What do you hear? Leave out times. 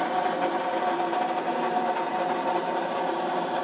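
Light-aircraft engine heater running with a steady mechanical hum made of several constant tones, as its blower pushes air out through the flexible hose.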